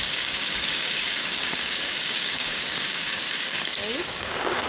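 Food frying, a steady sizzle with fine crackles, with a few faint knocks near the end.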